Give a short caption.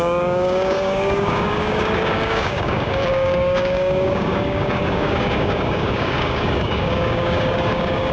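A vehicle engine running steadily at low revs.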